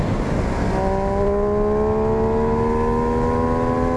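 A 140-horsepower sport motorcycle accelerating hard in a high gear. Its engine note climbs steadily from about a second in, over heavy wind rush on the rider's microphone.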